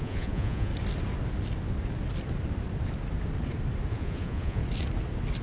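Steady rushing outdoor noise, heaviest in the low end, of wind on the microphone and river water below a dam. Faint short high ticks come through now and then.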